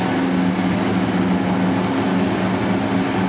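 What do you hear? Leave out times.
Class 55 Deltic's twin Napier Deltic two-stroke diesel engines working at full power, heard from onboard as a loud steady engine drone.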